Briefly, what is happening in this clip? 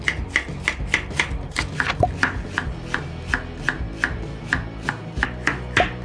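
Kitchen knife chopping perilla leaves, carrot and sea snails on a wooden cutting board.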